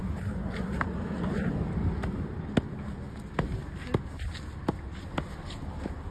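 A series of sharp knocks or taps, about one or two a second at uneven spacing, over a steady low rumble; the loudest come about two and a half and three and a half seconds in.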